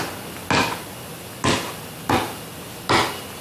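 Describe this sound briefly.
A basketball being dribbled on a concrete driveway.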